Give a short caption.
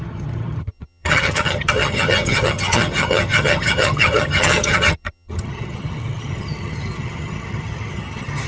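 Metal spoon scraping and stirring around a coated saucepan of thickening cocoa-and-coffee paste.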